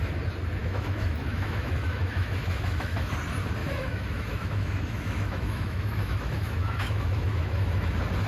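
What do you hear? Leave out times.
Loaded coal cars of a Norfolk Southern freight train rolling past: a steady low rumble of steel wheels on the rails, with occasional clacks over rail joints.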